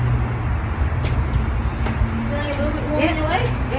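Steady low background rumble, with faint, indistinct voices in the second half.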